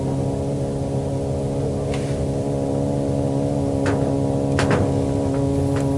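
A steady machine-like hum with several stacked pitches, and a handful of sharp clicks or taps; the loudest click comes about four and a half seconds in.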